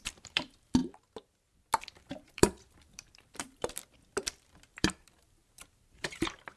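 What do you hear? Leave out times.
Water sloshing inside a plastic bottle.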